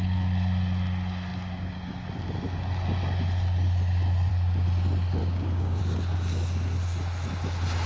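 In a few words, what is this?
turboprop airplane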